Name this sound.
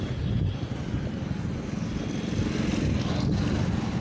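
motorcycle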